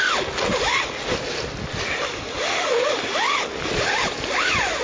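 Climber rappelling down wet rock: short squeaks that rise and fall in pitch, one or two a second and irregular, from the wet rope sliding through the rappel device, with rustling of nylon rain gear.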